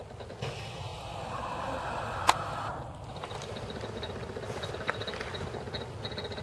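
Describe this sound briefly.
Footsteps and rustling on a gravel forest path, with handheld-camera handling noise. Faint and uneven, with a few sharp clicks.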